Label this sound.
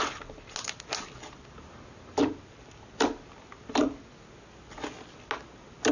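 slime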